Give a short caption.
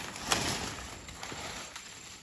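Dry corn stalks and their papery leaves rustling and crackling as they are gathered up by hand and stacked, with a few sharper snaps among the rustle.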